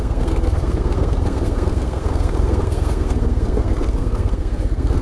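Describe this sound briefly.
Bajaj Pulsar 150 motorcycle's single-cylinder engine running steadily under a rider on a rough off-road track, a continuous loud low rumble with no change in pace.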